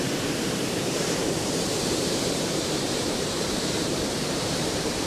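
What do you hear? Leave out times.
Sea surf washing onto the beach: a steady, even rush of waves.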